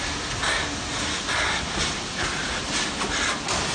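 A person breathing audibly close to the microphone, a soft breath about once a second, with a few faint clicks of the phone being handled over a low room hum.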